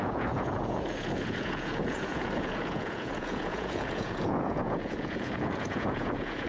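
Wind buffeting the microphone over the oversized fat tyres of a WaltX Dune 1 fat-tire bicycle rolling fast downhill on loose gravel, with many small clicks and rattles from the stones and the bike.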